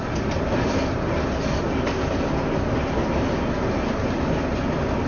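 Diesel train running along the track, heard from the driver's cab: a steady noise of engine and wheels on rails.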